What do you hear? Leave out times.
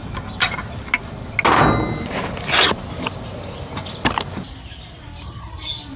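Hands tearing open the cardboard box of an oil filter.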